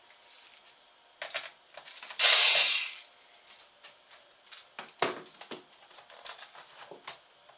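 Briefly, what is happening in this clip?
Hands handling the plastic body of an Asus K53S laptop on a wooden desk: scattered light clicks and knocks of plastic.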